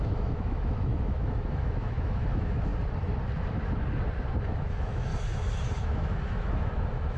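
Wind rushing over the microphone of a camera on a racing bicycle moving at about 45 km/h, a steady rumbling rush mixed with road noise. A brief high-pitched sound comes in about four and a half seconds in.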